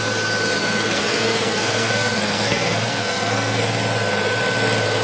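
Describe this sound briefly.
Neato Botvac D7 robot vacuum running.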